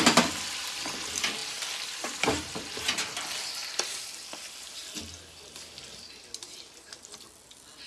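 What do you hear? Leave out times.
Pork and green peppers sizzling in a frying pan while being stirred with chopsticks, with sharp knocks of the utensils against the pan.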